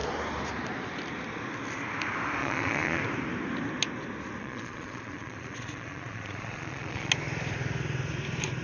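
Road traffic: a vehicle passes, growing louder to about two and a half seconds in and then fading, over a steady low engine hum. A few sharp clicks, the plastic bags and bottles being handled, come about three and a half seconds in and near the end.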